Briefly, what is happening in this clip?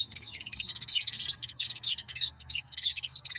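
Finches and other small songbirds chattering: a dense, continuous run of quick high chirps and twitters.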